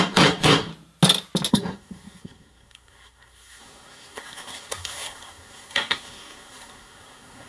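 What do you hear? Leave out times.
A steel stitching chisel hammered through thick vegetable-tanned leather into a wooden mold, punching stitch holes.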